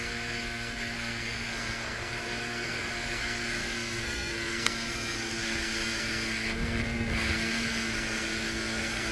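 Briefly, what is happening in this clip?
Yamaha 800R two-stroke personal watercraft engine running at a steady cruise, heard from the craft itself.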